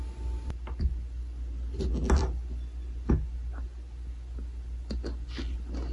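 A few faint, separate clicks of a metal fork against a ceramic plate, the sharpest about two seconds in and another a second later, over quiet room tone.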